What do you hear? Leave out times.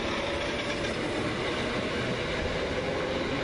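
Class 321 electric multiple unit pulling away and accelerating past.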